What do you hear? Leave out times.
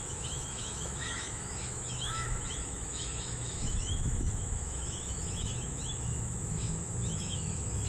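Outdoor suburban ambience: birds calling on and off, over a steady high insect drone and a low rumble that swells now and then.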